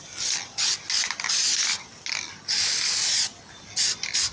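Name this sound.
spray paint can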